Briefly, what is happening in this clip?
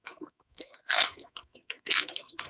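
Irregular soft clicks, scratches and crackles with a few low thumps among them, broken by short silent gaps, picked up through a video-call microphone.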